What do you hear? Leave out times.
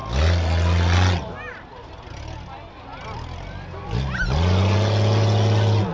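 A rough truck's engine revving hard and backing off again and again, its pitch rising and falling as it runs a dirt course.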